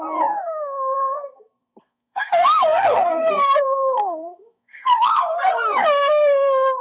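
Ten-month-old dachshund howling: a howl that began just before trails off, then two more long howls follow. Each wavers in pitch and slides down at the end.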